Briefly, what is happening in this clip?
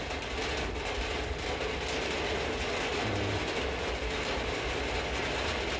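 Steady outdoor background noise with a faint steady hum, broken by a few short sharp clicks.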